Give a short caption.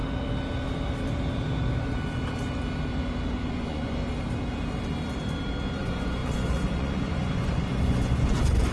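Cummins-retrofitted MAN 18.240 bus engine running, heard from inside the passenger saloon as a steady low drone with faint high whining tones and light rattles.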